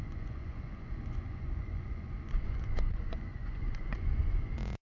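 Bajaj Pulsar 180 motorcycle riding along at road speed, heard through a mounted action camera's microphone: a dense wind and road rumble with a faint steady high tone over it, and a few sharp ticks around three seconds in. The sound cuts off abruptly near the end.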